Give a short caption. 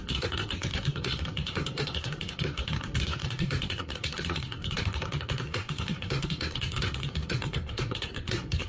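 Fast, continuous typing on an LZ REs TKL custom mechanical keyboard built with a top-mounted aluminium plate, a brass weight, and lubed, filmed vintage WYSE Cherry MX Black linear switches under GMK keycaps.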